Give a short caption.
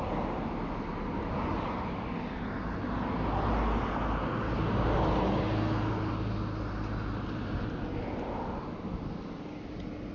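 Road traffic going by, with a steady low rumble.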